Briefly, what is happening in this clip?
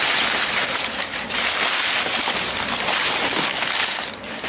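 Crumpled packing paper crinkling and rustling as hands rummage through it inside a cardboard box.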